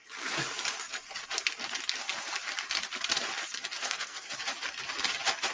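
Granola poured from its plastic bag into a bowl: the bag crinkling and the dry clusters rattling into the bowl in a dense run of small clicks.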